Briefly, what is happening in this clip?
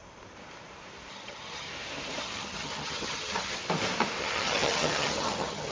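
Toboggan sliding down a snowy slope.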